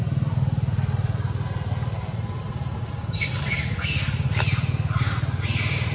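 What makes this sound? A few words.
animal calls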